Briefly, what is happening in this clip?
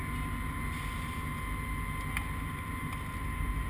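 A motor running steadily.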